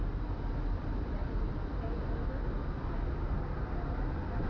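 Wind rumbling on the microphone out on an open ship deck: a steady low noise with no clear tone.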